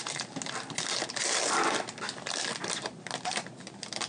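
Foil wrapper of a trading card pack being torn open and crinkled by hand: irregular crackling rustles, loudest about one and a half seconds in.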